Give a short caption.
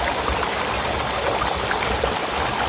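Steady rushing background hiss, with a low rumble that swells briefly late on.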